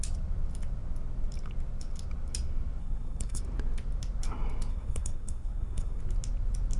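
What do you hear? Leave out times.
Irregular small metallic clicks and ticks of a Sparrows short hook lock pick and tension wrench working the tightly spaced pin-tumbler pins of a small plug-lock cylinder, single-pin picking with the pins not yet set.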